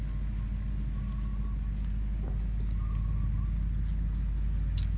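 Steady low outdoor rumble of background noise, with a sharp tick about five seconds in.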